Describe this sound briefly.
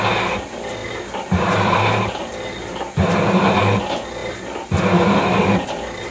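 Metal shaper ram stroking back and forth.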